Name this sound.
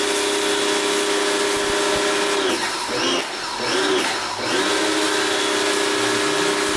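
pressure washer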